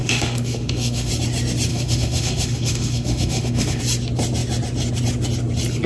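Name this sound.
writing on paper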